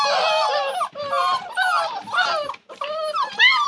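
A litter of yellow Labrador puppies whining and yipping together, many high calls overlapping, with a brief lull near the end before louder yelps.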